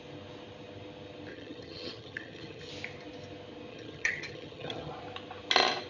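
Small plastic aquarium water pump being taken apart by hand: light scrapes and clicks of plastic parts, a sharp click about three and a half seconds in, and a louder short plastic snap near the end as the housing comes apart.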